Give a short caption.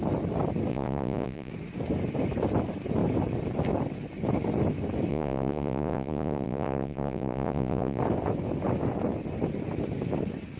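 Wind buffeting the microphone of a camera moving along with cyclists, a gusty rumble that rises and falls.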